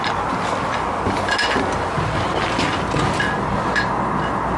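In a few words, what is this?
clicks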